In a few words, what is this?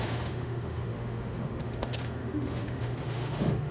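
paper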